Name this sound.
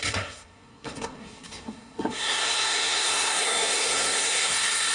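rotary tool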